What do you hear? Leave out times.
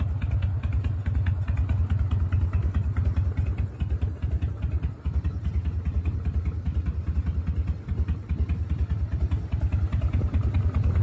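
Harley-Davidson FXSTB Night Train's Evolution V-twin running steadily at idle through an aftermarket Sundance exhaust, with an uneven pulsing beat.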